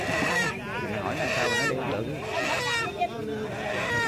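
A mourner's voice wailing and sobbing, the pitch wavering and breaking, with other voices around it.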